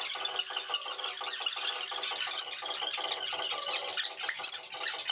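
Steady, dense rattling like a shaker, with no bass.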